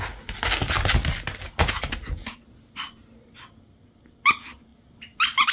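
Chihuahua playing tug with a plush toy: scuffling and rustling on the mat for the first couple of seconds, then scattered short high squeaks and a quick run of louder squeaks about five and a half seconds in.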